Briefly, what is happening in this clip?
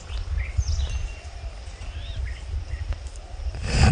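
Outdoor field ambience: scattered small birds chirping and calling over a low, gusting wind rumble on the microphone.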